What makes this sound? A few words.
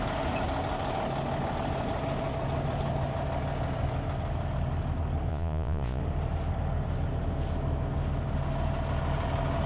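truck engine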